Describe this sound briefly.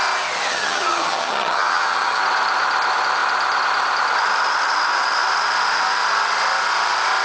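Detroit Diesel 8V71 two-stroke V8 of a GM PD4106 bus running through the bus's original stock muffler.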